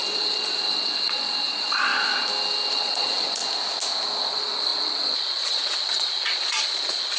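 Crickets trilling steadily, with scattered small clicks and a sharper knock about six and a half seconds in.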